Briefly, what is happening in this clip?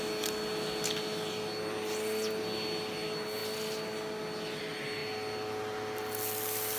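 Vacuum cleaner running steadily with a constant motor whine while its hose and crevice tool are drawn over carpet.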